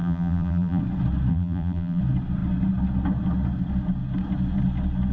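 Steady low rumble of the 15-inch gauge steam locomotive 'Northern Rock' and its train running, heard close up at the cab side, with a few faint clicks.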